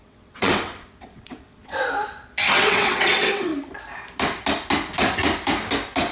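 Plastic toy hammer hitting a plastic toy workbench: one hard strike about half a second in, then near the end a fast run of light taps, about four or five a second.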